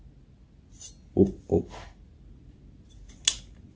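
Mechanical clicks from an AR-15's fire controls worked by hand during a safety check of a drop-in trigger: a light click about a second in, two dull knocks, then one sharp metallic click about three and a half seconds in, the loudest.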